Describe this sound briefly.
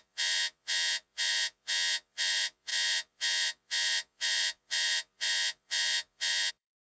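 iPhone alarm ringing.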